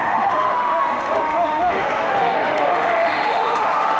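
Football stadium crowd shouting and cheering, many voices overlapping continuously, during a goal-line play that ends in a touchdown.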